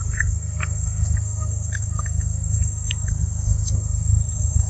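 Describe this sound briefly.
Macaques chewing and munching ripe papaya, with many small wet clicks and smacks scattered through, over a steady low rumble and a constant high insect-like drone.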